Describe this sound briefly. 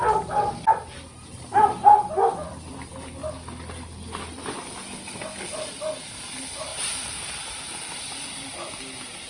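A dog barking in short sharp runs.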